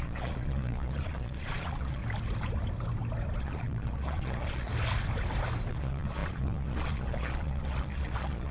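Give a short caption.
Strong wind buffeting the microphone in a steady low rumble, with choppy water slapping and splashing irregularly against a kayak's hull.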